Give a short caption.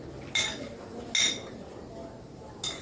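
Metal spoon clinking and scraping against a glass plate while scooping food: a series of sharp clinks.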